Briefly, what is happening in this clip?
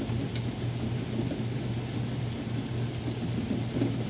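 Steady rain falling during a thunderstorm, with a constant low hum underneath and a few faint drips.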